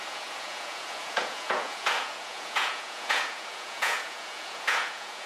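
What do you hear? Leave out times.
Steady hiss of a pot of rice boiling and a vegetable sauce simmering on the hob.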